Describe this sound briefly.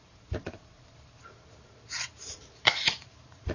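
Stiff trading cards sliding and flicking against one another as a small hand-held stack is thumbed through one card at a time.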